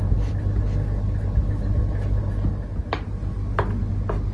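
Hands pressing and smoothing soft mashed-potato dough on a wooden board, then a knife cutting down through the dough onto the board: three sharp taps about half a second apart, over a low steady hum.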